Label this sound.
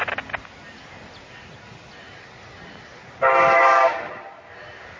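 train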